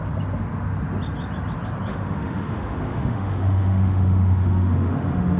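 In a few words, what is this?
bird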